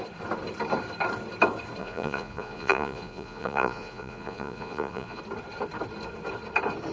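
LG Inverter front-loading washing machine tumbling its drum through foamy water during a drum-cleaning wash: water sloshing, with irregular clicks and knocks over a steady high whine.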